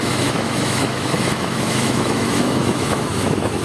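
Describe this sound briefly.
Small vehicle engine running steadily, heard from on board while riding through the streets, with road and wind noise.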